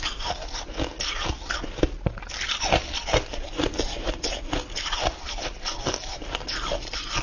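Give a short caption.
Shaved ice crunching as it is chewed, close to the microphone, mixed with a metal spoon scraping and scooping through shaved ice in a plastic bowl. It is a continuous stream of small crackling crunches with no pause.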